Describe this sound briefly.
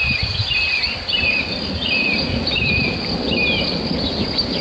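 Countryside ambience: crickets trill steadily and high-pitched throughout.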